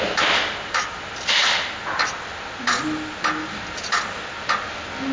Clocking In Machine (1920)
This is the sound of a factory clocking in machine from 1920.
clock, industrial